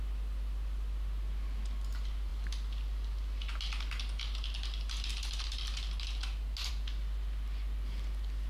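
Typing on a computer keyboard: a few faint clicks, then a quick run of keystrokes for about three seconds, ending with one louder key press.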